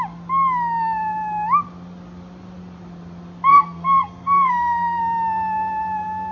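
Puppy howling: two short yips then a long drawn-out howl, twice over, the second howl slowly sinking in pitch. A steady low hum runs underneath.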